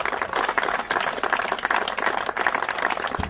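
A small crowd applauding, with many overlapping hand claps.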